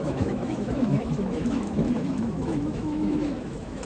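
Pigeons cooing in short, low repeated calls, one note held a little longer near the end, over the low chatter of a crowd.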